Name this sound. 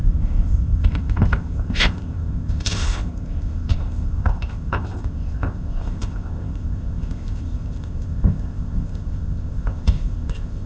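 repair tools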